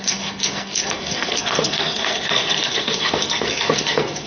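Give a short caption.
A plastic spoon stirring and scraping a thick yogurt marinade in a plastic bowl: rapid, irregular clicking and tapping.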